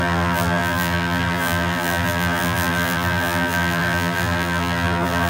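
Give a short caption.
Wooden graphite pencil scratching in quick, light sketching strokes on sketchbook paper, over a steady low hum.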